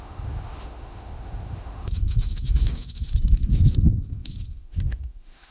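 Insect chirring: a high, steady, finely pulsing buzz that starts about one and a half seconds in, breaks off once and returns briefly before stopping, over a loud low rumble.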